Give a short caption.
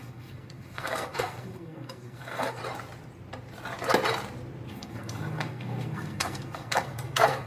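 Lever-arm guillotine herb cutter slicing a dried Phellinus (nấm thượng hoàng) mushroom cap into thin strips.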